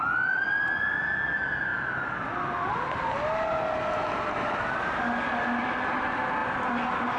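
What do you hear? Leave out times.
Fire engine siren wailing as the truck responds: slow sweeps rising and falling in pitch.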